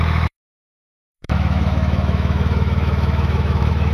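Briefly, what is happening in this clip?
Ford tractor engine running at a steady speed while pulling a two-row precision seed drill.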